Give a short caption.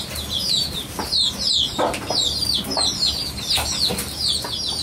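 Chickens: a steady stream of rapid, high, falling peeps.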